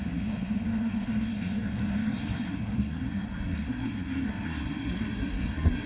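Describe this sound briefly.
Eurocopter AS350 B2 helicopter running on the ground: the single turboshaft engine and main rotor make a steady loud drone, with a low tone that slowly rises in pitch as the rotor winds up.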